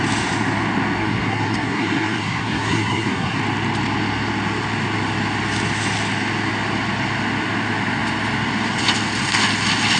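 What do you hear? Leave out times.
Tractor-mounted sugarcane harvester's diesel engine running steadily under load while cutting cane, slowly fading as it moves away.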